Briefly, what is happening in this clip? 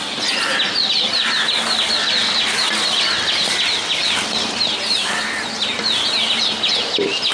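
Many small birds chirping busily in rapid repeated sweeps, with a few sharp knocks.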